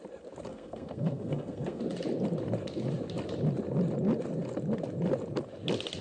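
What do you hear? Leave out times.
An airsoft electric rifle firing a full-auto burst of about ten rapid shots.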